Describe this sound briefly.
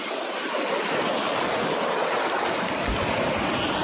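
Small waves washing up a sandy beach and drawing back.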